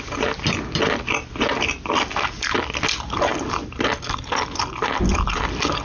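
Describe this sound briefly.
Close-miked chewing of steamed shellfish meat.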